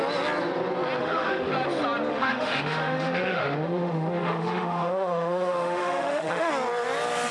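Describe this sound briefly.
Autocross race cars' engines running hard on a dirt track, several overlapping engine notes rising and falling continuously as the drivers rev, shift and brake through the corners.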